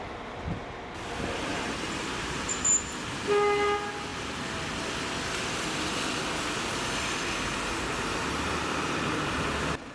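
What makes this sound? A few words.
traffic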